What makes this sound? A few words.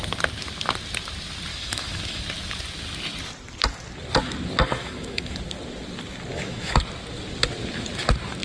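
chopping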